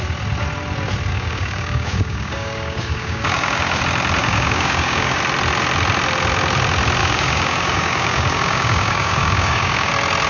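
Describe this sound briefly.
Farm tractor's engine running with a low, steady throb as it pulls a disc plough through soil.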